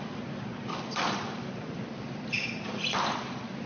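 Squash ball being hit during a rally: two sharp cracks about two seconds apart, each echoing briefly, with a short squeak of court shoes on the floor between them.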